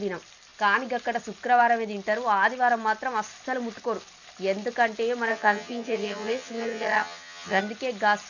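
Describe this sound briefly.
Sliced onions and green chillies sizzling as they fry in oil in a metal pot, stirred with a spatula. A voice talks over it almost throughout and is the loudest sound.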